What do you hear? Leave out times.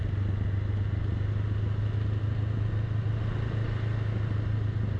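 Honda Rebel 500's parallel-twin engine running steadily as the motorcycle rolls slowly downhill, a constant low drone with no revving.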